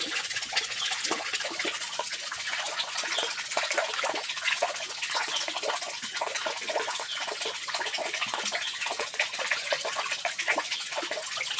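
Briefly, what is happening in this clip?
Water trickling and splashing steadily into a small fish pond.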